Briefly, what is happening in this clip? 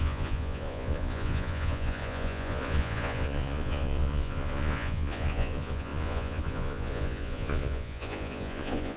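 Mountain bike riding fast over a dirt singletrack: tyres rolling on loose dirt and leaves, and the bike rattling and knocking over bumps.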